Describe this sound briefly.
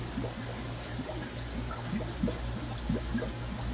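Aquarium water bubbling and trickling from air-driven sponge filters, with many small burbles over a steady low hum.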